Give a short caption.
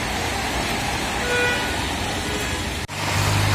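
Street traffic noise.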